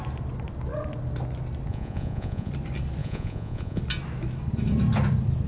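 Water sloshing and splashing in a steel pot, with irregular light clicks of crab shells against the metal, as live crabs are rinsed by hand. The clicks and splashes grow busier about four seconds in.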